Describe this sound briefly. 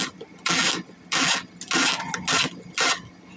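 A pointed pick tool scraping inside an opened iPhone 7 Plus along the edge of the battery.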